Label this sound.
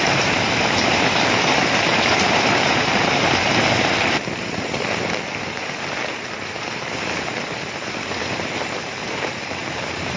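rain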